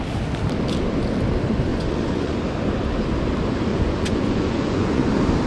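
Steady rush of river water pouring over a dam spillway.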